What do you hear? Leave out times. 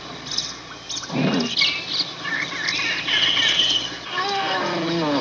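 Elephant calls.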